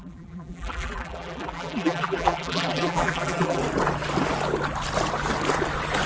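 Shallow water lapping and splashing at the shoreline, starting about half a second in and growing louder, with a steady low hum underneath from about one and a half seconds in.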